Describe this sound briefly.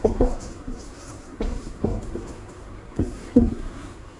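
Marker pen writing on a whiteboard: a string of short, faint, irregular scratching strokes as a word is written.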